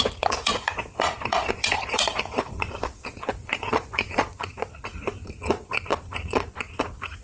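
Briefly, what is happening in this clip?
Close-miked chewing and crunching of food, with many sharp clicks of chopsticks and a spoon against a bowl.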